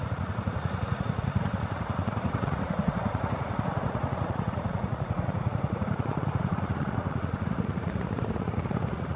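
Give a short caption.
Several twin-turbine NH90 helicopters hovering and lifting off close by: a steady, rapid rotor beat over the turbines' rushing noise.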